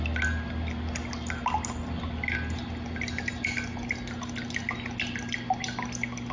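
Coconut water dripping from holes pierced in a coconut's eyes into a measuring jug that already holds some liquid: irregular drips, several a second, over a low steady hum.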